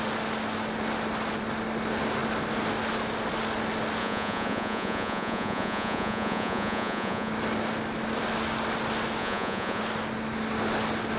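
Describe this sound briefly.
Electric motor and propeller of a Beta 1400 RC flying wing, recorded by its onboard camera, running at a steady cruise with a constant buzz under loud rushing airflow noise.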